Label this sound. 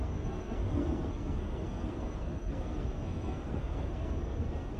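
subway train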